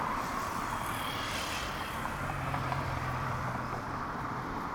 Traffic on Las Torres avenue during COVID-19 in phase 2 in León, Guanajuato. Mexico. Outside the Suzuki car agency.
This is a busy avenue. Although there are several vehicles passing in this quarantine, the difference in vehicle flow is very noticeable.
(I stopped to record this while I was going to buy my mouth covers.)
I made this recording on April 14th, 2020, at 5:42 p.m.
I used a Tascam DR-05X with its built-in microphones and a Tascam WS-11 windshield.
Original Recording:
Type: Stereo
Esta es una avenida con mucho tráfico. Aunque sí hay varios vehículos pasando en esta cuarentena, sí se nota mucho la diferencia de flujo vehicular.
(Me detuve a grabar esto mientras iba a comprar mis cubrebocas.)
Esta grabación la hice el 14 de abril 2020 a las 17:42 horas.